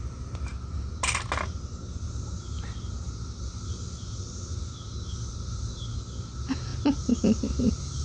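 A plastic grooming brush set down on a concrete porch floor with a short clatter about half a second in, over a steady insect drone. A few short soft knocks follow near the end.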